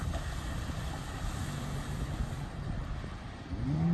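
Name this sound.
jet ski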